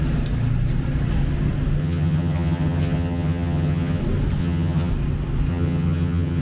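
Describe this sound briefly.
Steady road traffic rumble from cars and other vehicles running along a busy street.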